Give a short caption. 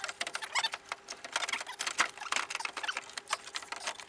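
Plastic-tanked aluminium radiator being worked loose and lifted out of a car's engine bay: a steady run of clicks, rattles and scrapes of plastic and metal.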